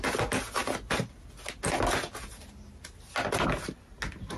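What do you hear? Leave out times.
Tarot cards being handled and dealt from the deck onto a cloth-covered table: irregular short card flicks and light slaps in small clusters, with brief pauses between.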